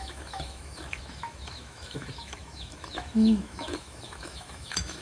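Chickens: a steady stream of short, falling peeps throughout, with one louder, lower call about three and a half seconds in.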